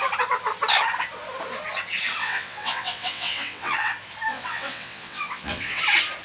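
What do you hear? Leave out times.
Domestic chickens clucking and giving short calls as a flock crowds round and pecks at scattered food scraps.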